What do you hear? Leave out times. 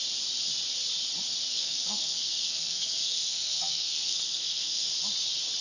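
Steady high-pitched chorus of insects, crickets or cicadas, from the field and woods.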